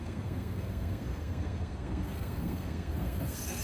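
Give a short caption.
A freight train of tank cars rolling past on the track, with a steady low rumble of wheels on rail.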